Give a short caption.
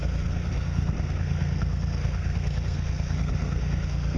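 EMD SW1500 switcher locomotive's 12-cylinder 645 diesel engine running steadily as it rolls past with a train of loaded ballast hoppers, over the rumble of steel wheels on rail.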